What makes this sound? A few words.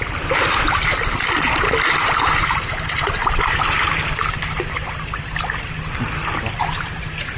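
water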